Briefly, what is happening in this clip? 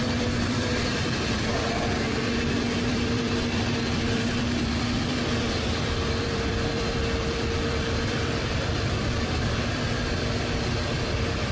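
Steady mechanical hum under an even rushing noise: a constant drone with one higher overtone.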